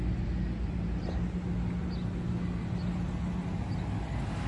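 Ram 2500 pickup truck rolling slowly across a parking lot toward the listener, its engine running with a steady low drone.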